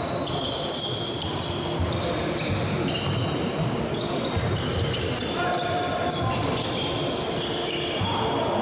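Basketball game sounds: many short, high-pitched squeaks of trainers on the wooden court floor, with the ball bouncing.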